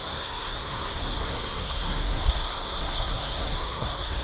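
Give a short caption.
Steady outdoor ambience.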